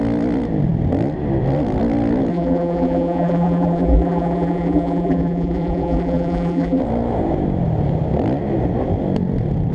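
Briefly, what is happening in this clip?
Motocross bike engine running hard around a dirt track, its pitch repeatedly rising under throttle and dropping back through shifts and off-throttle moments, with a clattery edge.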